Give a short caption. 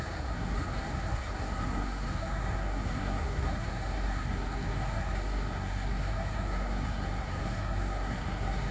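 2008 Case IH Puma 195 tractor's six-cylinder diesel engine idling steadily.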